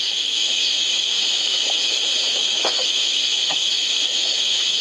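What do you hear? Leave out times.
Steady chorus of night insects, a dense high-pitched hiss that holds unbroken throughout.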